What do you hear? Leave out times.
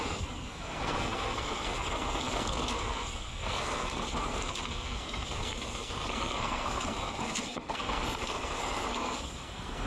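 Wind rushing over a bike-mounted camera's microphone and knobby tyres rolling fast over a dirt trail as a mountain bike descends, with the bike rattling over the rough ground.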